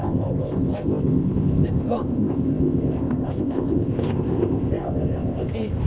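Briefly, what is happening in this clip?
Loud, steady rumble and rush of a moving train heard from an open carriage door, with a freight train of tank wagons passing on the next track and wind on the microphone. Voices can be heard over it.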